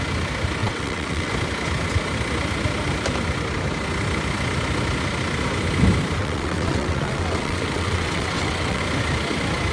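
Tour coach's diesel engine idling steadily, a low rumble, with a brief thump about five and a half seconds in.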